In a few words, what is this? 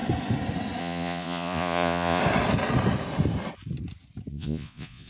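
blowtorch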